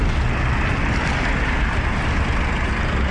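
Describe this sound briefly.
Road traffic and wind rumble.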